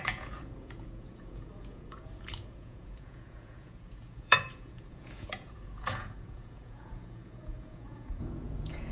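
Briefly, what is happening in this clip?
Plastic serving spoon scooping curry with thin gravy out of a clay pot and knocking against the pot rim and a glass bowl.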